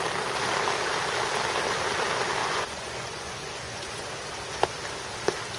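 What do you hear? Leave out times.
Steady rain, with rainwater running off a metal roof into the gutters and downspouts that feed rain barrels. The sound is a continuous hiss of falling and splashing water.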